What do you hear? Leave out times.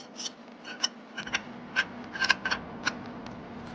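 Light metallic clicks and clinks of a pair of collet wrenches being handled and fitted onto a CNC router spindle's collet nut to loosen it for a bit change.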